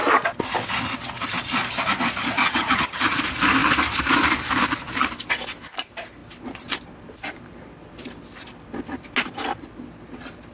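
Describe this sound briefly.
Hands de-molding a cast concrete plaque: scattered knocks and clicks as the wooden mold pieces are handled.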